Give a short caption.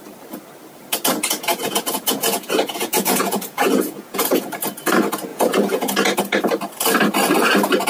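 Wood chisel paring a groove in a laminated board by hand, irregular scraping and scratching strokes as shavings are cut away.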